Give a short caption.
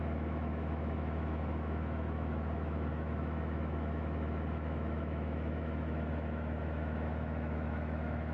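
Van's RV-7's piston engine and propeller droning steadily in cruise flight, heard inside the cockpit as an even, unchanging hum with a constant low throb.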